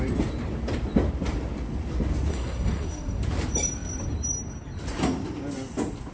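J.G. Brill-built trolley car rolling along the track, heard from inside its cab: a steady low rumble of wheels and running gear with a few clacks over rail joints and a brief high wheel squeal about three and a half seconds in. The rumble fades near the end as the car slows.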